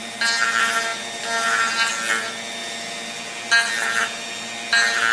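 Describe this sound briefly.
Chicago Electric rotary tool running at its lowest speed, its bit grinding down a squared corner of a Kydex holster in long strokes.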